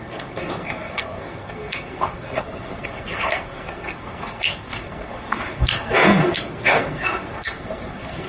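Close-up chewing and wet mouth clicks of a person eating rice and leafy greens by hand, with scattered faint clicks and a louder stretch of chewing about six seconds in.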